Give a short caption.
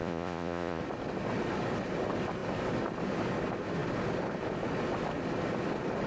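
Steady road and wind noise of a car driving at highway speed, with faint light ticks now and then.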